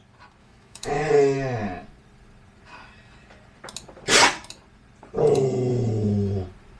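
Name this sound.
dog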